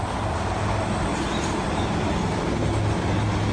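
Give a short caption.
NSW TrainLink V-set double-deck electric intercity train approaching and pulling into the platform.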